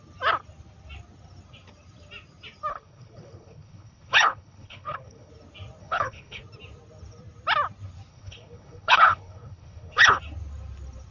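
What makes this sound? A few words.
grey francolin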